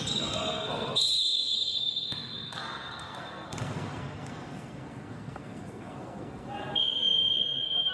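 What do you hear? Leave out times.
Indoor basketball game: sneakers squeaking on the wooden court and a ball bouncing.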